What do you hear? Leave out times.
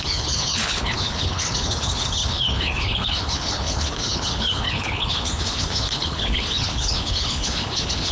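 Small birds chirping in a dense, continuous chorus over a low rumble.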